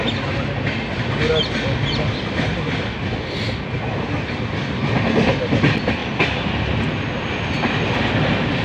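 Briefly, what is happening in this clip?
Long-distance passenger train running, heard from the side of a moving coach: a steady rolling rumble with irregular clickety-clack of wheels over rail joints and crossings.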